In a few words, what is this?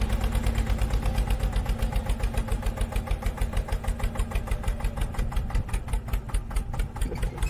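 tractor engine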